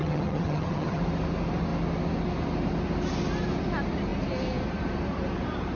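Tri-Rail double-decker commuter train standing at the platform, its engine giving a steady low drone. A sudden hiss of air starts a little past halfway through.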